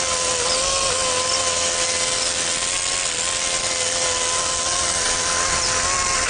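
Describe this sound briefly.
Old diesel crawler bulldozer running steadily as it pushes snow, a constant mechanical whine over engine noise.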